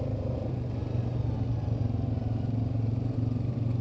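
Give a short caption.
Single-cylinder four-stroke ATV engine running steadily while riding along a dirt trail.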